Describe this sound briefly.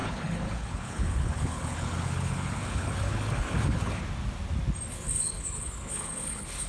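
Automated side-loader garbage truck working along a street: its engine running steadily while the arm lifts and empties carts, with repeated sharp knocks and bangs of carts and arm.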